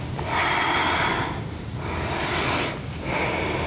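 A woman's slow, faint breathing while she holds a deep yoga squat: two long breaths of about a second each, the first just after the start and the second past the middle.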